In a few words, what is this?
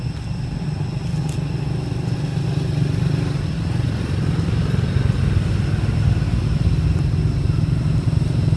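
rumble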